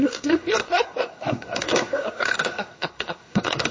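Dead log seesaw creaking and groaning in short bending squeaks as it pivots and flexes on a wooden fence under a rider's weight, with men's laughter mixed in.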